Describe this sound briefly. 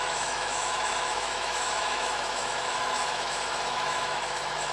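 Cine film projector running, an even mechanical whirring clatter with steady tones that holds at one level throughout.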